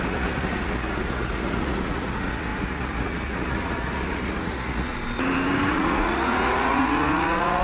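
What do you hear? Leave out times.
Triumph Street Triple's three-cylinder engine on its stock exhaust, rising in pitch as it pulls.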